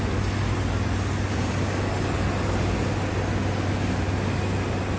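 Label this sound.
excavator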